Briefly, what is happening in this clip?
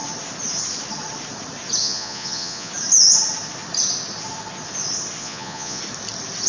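Birds chirping in the surrounding foliage.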